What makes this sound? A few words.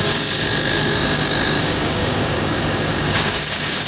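airbrush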